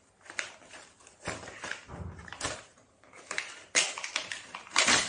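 Cardboard and plastic toy packaging being torn open and crinkled by hand in irregular bursts, the loudest near the end.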